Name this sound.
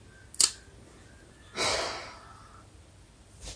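sigh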